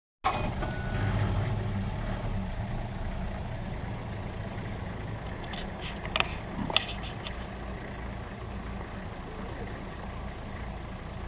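Vehicle engine idling, a steady low rumble that starts abruptly under half a second in, with a few sharp clicks about halfway through.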